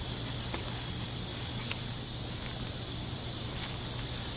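Steady high-pitched drone of an outdoor insect chorus, with a few faint small clicks.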